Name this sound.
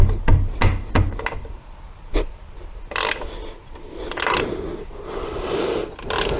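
ratchet wrench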